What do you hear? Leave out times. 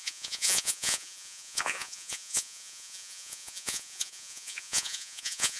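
Electrical cables and their clips being pulled off an engine-bay timber frame by gloved hands: irregular clicks, snaps and scrapes.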